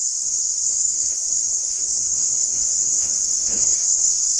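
Insects chirring in a steady, high-pitched drone that does not change.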